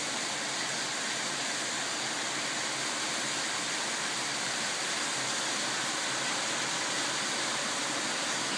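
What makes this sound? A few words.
noise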